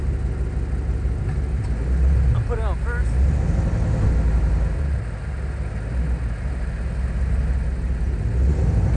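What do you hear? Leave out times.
Pickup truck engine revving hard under load during a tow-strap pull of a truck stuck in sand.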